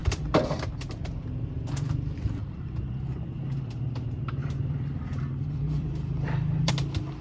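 Cooking sounds: a few sharp clicks and knocks of utensils or pots over a steady low rumble. The loudest knocks come just under half a second in and again about six and a half seconds in.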